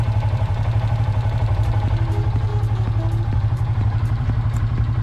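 Yamaha Sniper 150's single-cylinder four-stroke engine idling steadily with a rapid, even pulse.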